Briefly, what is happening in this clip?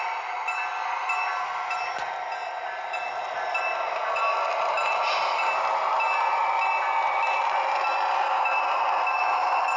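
Sound-equipped model diesel locomotives on a model railroad.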